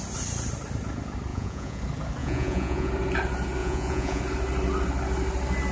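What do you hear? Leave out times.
Heavy diesel engines idling.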